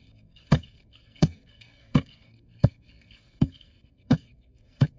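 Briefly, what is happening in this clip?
Ribbed steel digging bar (a rebar crowbar) being driven into hard, stony soil beside a tree stump.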